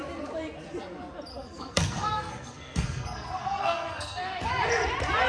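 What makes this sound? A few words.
volleyball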